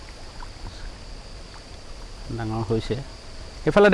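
Outdoor ambience with a steady, high-pitched insect drone over a faint low rumble. A man's voice speaks briefly about two and a half seconds in and again right at the end.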